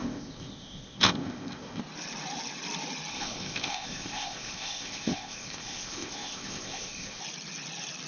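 A spinning reel being wound to retrieve a lure. A sharp click comes about one and a half seconds in, then a steady, faint whirring hiss from the reel, with one light knock near the middle.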